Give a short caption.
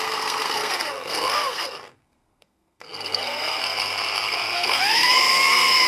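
A corded Black & Decker drill spins a CNC machine's ball screw through a coupling, driving the X-axis carriage.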